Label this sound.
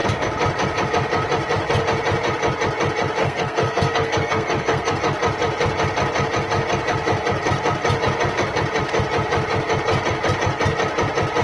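boat engine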